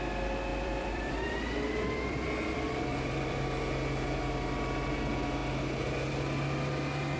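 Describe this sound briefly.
Concrete pump truck's engine running at raised revs to drive its hydraulics while the boom unfolds, with a steady whine over a low rumble.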